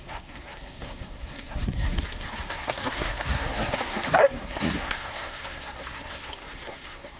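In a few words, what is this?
dog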